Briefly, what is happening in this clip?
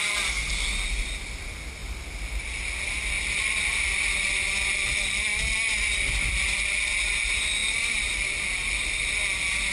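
HobbyKing X666 quadcopter's four brushless motors and propellers buzzing in flight, the pitch wavering up and down as the throttle is worked.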